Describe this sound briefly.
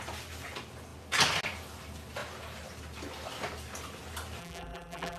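Curry chicken cooking in a covered pot: a steady hiss with irregular sharp pops and spits.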